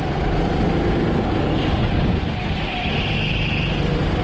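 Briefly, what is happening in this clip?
Go-kart engine running hard under the driver, heard from onboard, with its pitch rising and falling as the kart slows for corners and accelerates out of them, over steady wind and road noise.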